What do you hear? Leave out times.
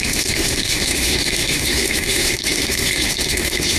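Water trickling down the slate strips of a Kenroy Home Meander floor fountain and dripping onto the river stones in its basin: a steady splashing made of many small drips.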